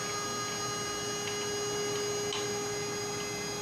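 A 1610 desktop CNC laser engraver running a size-test pass, its laser head tracing the outline over a cedar coaster: a steady electric hum with a high whine. There is a single click about two and a half seconds in.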